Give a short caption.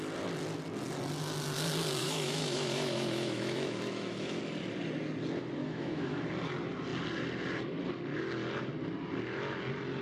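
Several Grand Prix racing hydroplanes running at full throttle.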